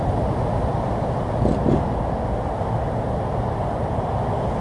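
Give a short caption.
Harley-Davidson 103 cubic inch V-twin with a Rush 2-into-1 exhaust and stage 1 kit, running as the motorcycle pulls away and accelerates through the gears down the road.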